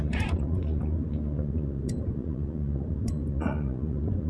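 Low steady background rumble with a few faint, scattered light ticks.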